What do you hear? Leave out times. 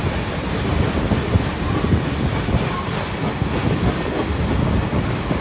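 Heritage passenger carriages of a long train rolling past close by: a steady rumble of steel wheels on the rails, with a run of clicks as the wheels cross rail joints.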